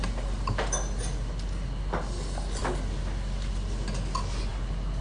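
Metal spoon and chopsticks clinking against a bowl of soup while eating: a few sharp clinks about a second apart, some ringing briefly, over steady restaurant room noise.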